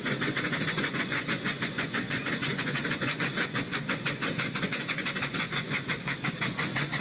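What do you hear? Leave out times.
Burrell steam traction engine on the move, its exhaust chuffing in a fast, even beat over a steady hiss of steam.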